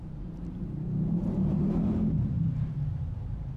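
A motor vehicle's engine passing by: a low hum that grows louder to a peak about one and a half seconds in and then fades away.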